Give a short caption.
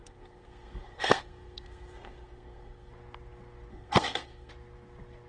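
Airsoft rifle shots: three sharp single cracks.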